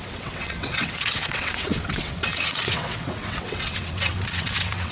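Long metal spatula scraping and knocking against a large wok as noodles and vegetables are tossed, in irregular strokes, over a low steady hum.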